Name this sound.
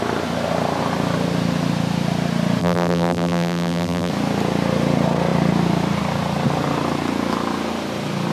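engine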